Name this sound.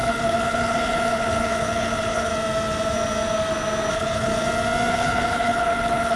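drone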